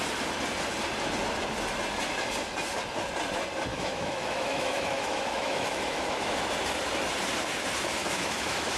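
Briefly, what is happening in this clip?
Freight train of tank cars rolling past close by: a steady rumble of wheels on the track, with repeated clicks as the wheels cross rail joints.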